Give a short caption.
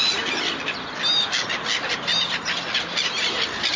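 A flock of gulls calling non-stop, many harsh squawks and short rising-and-falling cries overlapping, as they crowd in to snatch bread being fed by hand.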